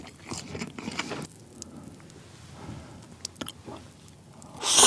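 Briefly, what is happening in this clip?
Close-miked eating: chewing and crunching with wet mouth sounds.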